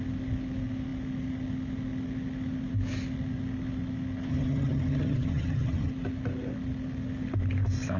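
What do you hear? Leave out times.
Steady low electrical hum.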